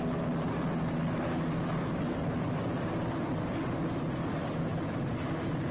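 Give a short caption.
Military helicopter hovering low while lifting an underslung cargo load, its rotor and turbine noise loud and steady.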